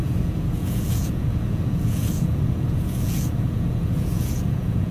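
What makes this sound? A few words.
clay rib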